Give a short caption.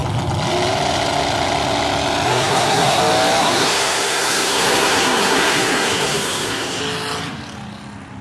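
Mud racing trucks' engines idling steadily.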